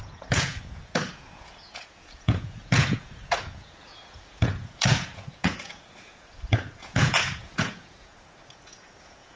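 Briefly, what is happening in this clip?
Football being kicked against a house wall and caught, again and again: a string of sharp thuds, often in close pairs or threes, as foot, wall and hands strike the ball.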